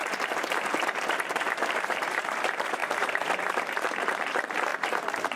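Audience applauding: many people clapping at a steady level, with no speech over it.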